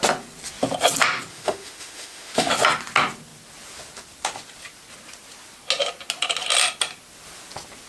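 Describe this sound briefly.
Irregular metal clinks, knocks and rattles of bolts, washers, wing nuts and an aluminium bar being handled and fitted on a plywood sled. The clatter comes in clusters.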